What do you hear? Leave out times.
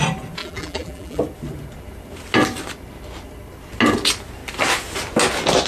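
Metal clanking of two large adjustable wrenches knocking against each other and against a steel bar held in a bench vise as the bar is levered over into a bend. It comes as several short runs of clanks and rattles.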